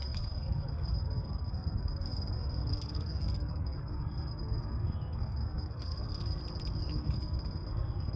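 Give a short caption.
An outdoor chorus of small calling animals.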